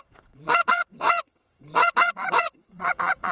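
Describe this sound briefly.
Canada geese honking: a rapid, uneven run of about a dozen loud honks and clucks, each breaking from a low note up to a high one.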